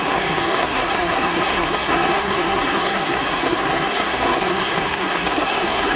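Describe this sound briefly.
Handheld MAP gas torch burning, its flame giving a steady, even hiss.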